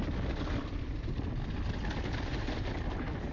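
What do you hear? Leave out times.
Wind rushing over an action camera's microphone, mixed with a mountain bike's tyres rolling over a leaf-covered dirt trail at speed.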